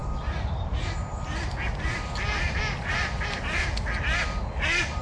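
Ducks quacking, a steady run of short calls repeated many times.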